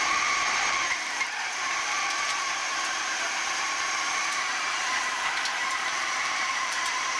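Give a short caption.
Hegenscheid 105 underfloor wheelset lathe turning a steel railway wheel: the cutting tool squeals against the tread as chips peel off.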